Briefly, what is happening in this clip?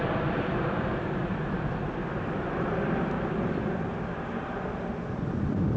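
Jet engines of a twin-engine airliner climbing out after takeoff, a loud steady roar that slowly fades as the aircraft draws away.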